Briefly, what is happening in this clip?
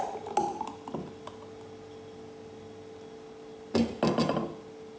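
Knocks and clinks of a blender jug being lifted off its base and handled over a glass mug while thick oat smoothie is poured.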